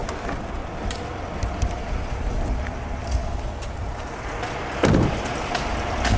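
Truck driving slowly with the camera out of the open window: road noise and wind rumbling on the microphone, with a loud thump about five seconds in and a lighter one a second later.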